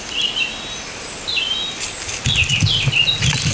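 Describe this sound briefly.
Wood mice giving a string of short, high squeaks.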